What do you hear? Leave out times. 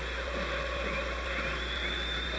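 Steady roar of a large football stadium crowd, with faint singing among the fans.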